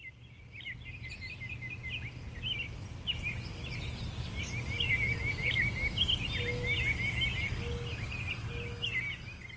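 Small birds chirping and trilling repeatedly over a steady low rumble, fading in at the start.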